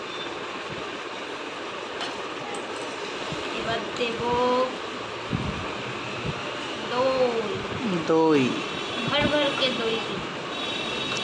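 Soft, untranscribed voices in short bits over a steady background hum, with a few light clicks of a steel spoon against a steel bowl.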